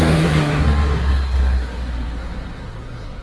金倫門市, Jinlun, Taimali Township - Small village
At the convenience store, Garbage truck, Bird call, Small village
Binaural recordings, Sony PCM D100+ Soundman OKM II